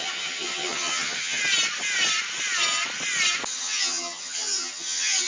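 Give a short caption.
A small high-speed electric power tool running, its whine wavering up and down in pitch, with a couple of sharp knocks.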